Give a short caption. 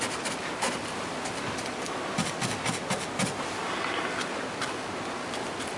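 Large round paintbrush punching wet paint onto a fascia board.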